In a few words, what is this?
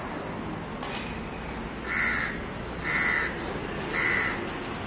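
crow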